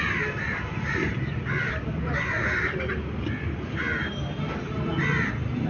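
Crows cawing repeatedly, about a dozen short harsh calls, over a steady low background rumble.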